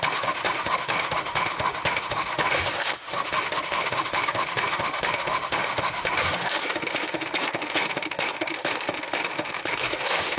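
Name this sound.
hit-and-miss engine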